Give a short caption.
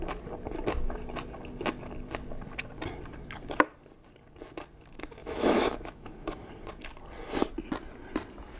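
Close-miked mouth sounds of eating boiled papaya stems and leaves in peanut sauce: irregular wet chewing and smacking.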